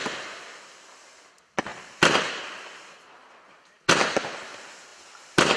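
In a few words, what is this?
firework cake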